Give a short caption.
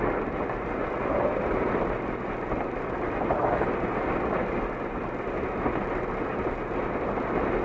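Steady road noise of a car driving at speed, tyres on the pavement and engine heard from inside the cabin, an even dull rush that does not change.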